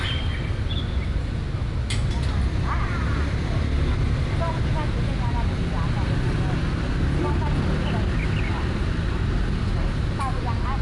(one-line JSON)
{"title": "Sec., Heping E. Rd., Da'an Dist. - Sitting in the street", "date": "2015-06-28 18:05:00", "description": "Sitting in the street, Next to the park, Children in the park, Traffic Sound, Hot weather, Bird calls", "latitude": "25.02", "longitude": "121.54", "altitude": "20", "timezone": "Asia/Taipei"}